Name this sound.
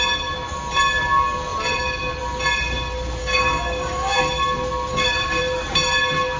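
train bell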